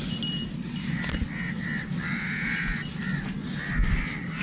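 Bird calls, twice, the first about two seconds in and the second about three and a half seconds in, over a low steady outdoor background. A sharp click comes a little over a second in, and a dull thump about four seconds in.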